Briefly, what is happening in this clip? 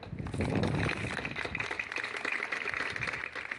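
Crowd applauding.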